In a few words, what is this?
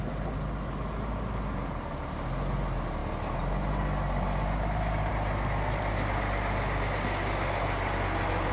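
truck engine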